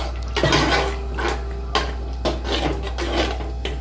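Steel ladle stirring a thin, watery curry in a pot, with several short scrapes and knocks of the ladle against the pot.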